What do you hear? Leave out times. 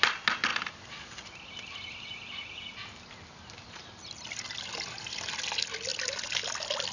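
Fermented cedar-water liquid poured from a plastic bucket through a cloth shirt into another plastic bucket, splashing and trickling as it strains.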